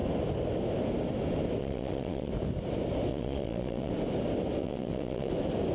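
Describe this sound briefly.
Wind buffeting the camera's microphone as the rider bombs downhill on a longboard, mixed with the rolling of urethane longboard wheels on asphalt. The result is a loud, steady rush that holds even throughout.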